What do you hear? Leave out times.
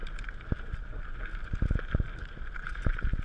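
Mountain bike riding fast down a rocky trail.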